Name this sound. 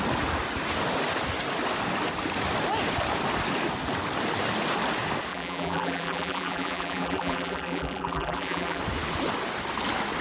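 ocean waves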